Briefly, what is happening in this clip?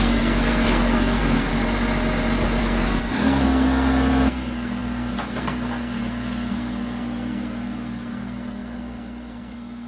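Compact tractor's engine running steadily.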